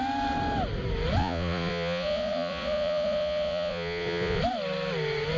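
FPV racing quadcopter's brushless motors and propellers whining, the pitch rising and falling with the throttle, with quick upward blips about one and a half seconds in and again about four and a half seconds in.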